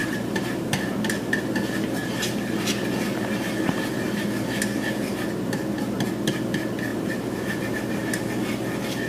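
Silicone spatula stirring and scraping a thick, heating sauce around a metal frying pan: soft irregular scrapes with light clicks.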